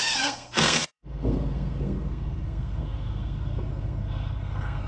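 A power drill whirs briefly, its pitch rising and falling, then gives one short louder burst. After a sudden cut, a steady low rumble of an idling truck engine.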